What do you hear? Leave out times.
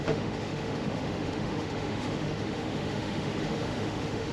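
Caterpillar C15 inline-six diesel in a Peterbilt 379 semi running steadily at a low, even speed.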